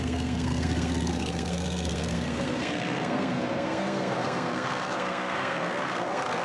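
Formula Offroad buggy engine running hard. About two and a half seconds in it changes to a higher, wavering engine note under a steady hiss of water spray as the buggy skims across the water.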